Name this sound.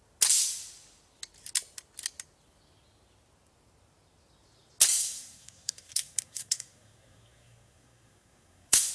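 air rifle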